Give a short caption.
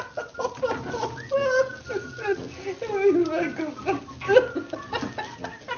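A man's drawn-out, playful vocal exclamations and hums with no clear words, wavering up and down in pitch.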